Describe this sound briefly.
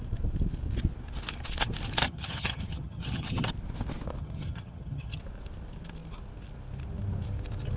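Small metal hardware and keys handled and set down: scattered clicks, scrapes and key jangles from a solar panel's aluminium tilt bracket being fitted.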